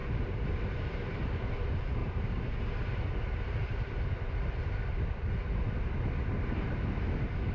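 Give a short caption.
Train running on the rails.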